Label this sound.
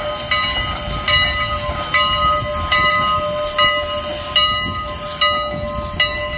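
steam locomotive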